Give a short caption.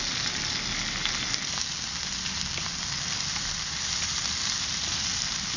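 Beef-and-green-onion rolls sizzling as they fry on a hot griddle pan, a steady hiss that grows a little louder as more rolls go on, with a few light clicks from the tongs.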